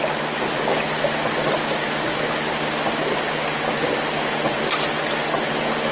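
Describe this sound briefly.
Water bubbling and trickling in an aquarium tank, with many small plops over a steady low hum.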